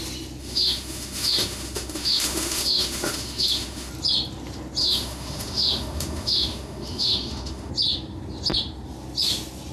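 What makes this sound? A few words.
rake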